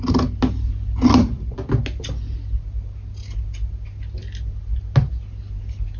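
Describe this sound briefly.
Fabric scissors snipping through felt in short, separate cuts.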